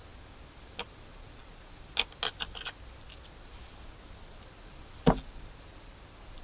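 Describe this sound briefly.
Small plastic LEGO pieces clicking and tapping as they are handled, pressed together and set down on a wooden table.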